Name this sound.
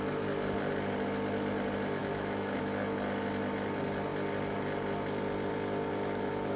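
espresso machine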